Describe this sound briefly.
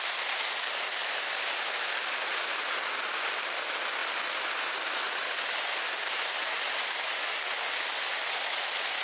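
Wind rushing over the onboard microphone of an Easyglider RC glider in flight, a loud steady hiss.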